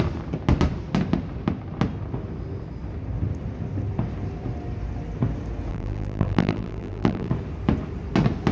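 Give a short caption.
Aerial firework shells bursting: dozens of sharp bangs in quick, irregular succession over a steady low rumble.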